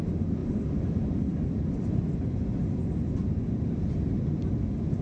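Steady low rumble of an Airbus airliner's jet engines and rushing air, heard from inside the cabin during the climb after takeoff.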